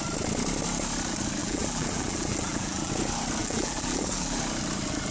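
Trials motorcycle engine running at low revs, heard close from the bike itself, with frequent irregular sharp knocks and rattles as it jolts over rough ground.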